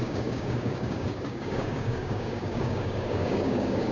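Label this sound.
freight train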